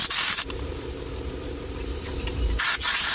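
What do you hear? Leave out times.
Compressed-air solvent spray gun hissing in long bursts with many short breaks as the trigger is worked, washing cleaner over the oil-soaked front of an engine.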